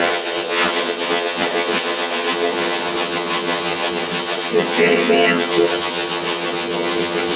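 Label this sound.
balloon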